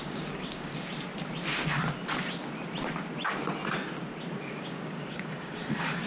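Birds chirping repeatedly in the background, with a few light clicks and knocks of small hardware being handled, the loudest about two seconds in.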